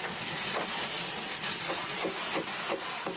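Workshop noise: a steady hiss with a run of short, sharp taps at irregular spacing, often about three a second.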